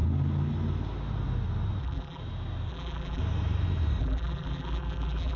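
Mercedes-Benz F200's 6-litre V12 running at low revs as the car moves slowly. Its low rumble drops away about three and a half seconds in.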